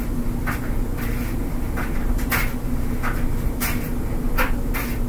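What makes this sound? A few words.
clicks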